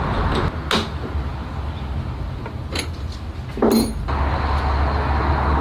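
A few sharp clicks and clinks of metal and hard plastic as the bit and clear plastic depth guide of a Parkside PRSA 20-Li A1 cordless rotary cutter are handled and fitted. The loudest comes about three and a half seconds in and rings briefly.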